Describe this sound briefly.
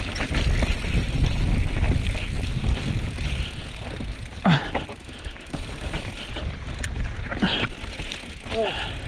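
Mountain bike rolling down a rocky trail, its tyres and frame rattling over granite slabs and dirt, with a steady rush of wind on the microphone.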